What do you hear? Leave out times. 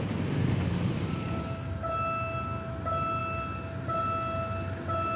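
Philippine National Railways commuter train passing close by, its wheels clacking over the rail joints with a steady rumble.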